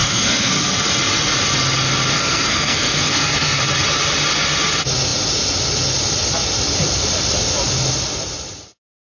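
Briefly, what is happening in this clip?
Steam hissing loudly and steadily from a Beyer Peacock narrow-gauge steam tank locomotive.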